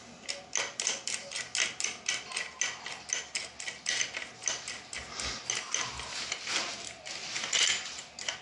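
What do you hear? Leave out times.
Metal nut being spun by hand down a long threaded screw against a washer.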